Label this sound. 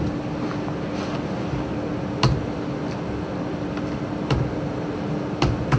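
computer keyboard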